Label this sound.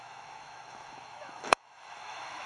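cricket bat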